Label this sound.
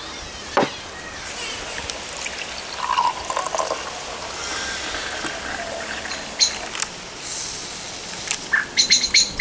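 spoon and glass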